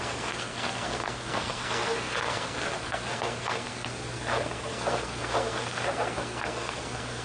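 Waterproof jacket fabric rustling, with small irregular clicks and taps as hands work a plastic remote-control receiver and its cables into a pouch inside a pocket.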